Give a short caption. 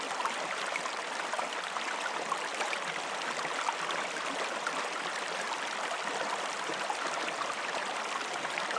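A creek running over rocks: a steady, even rush of water with no deep rumble.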